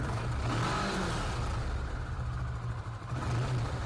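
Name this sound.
motorcycle engine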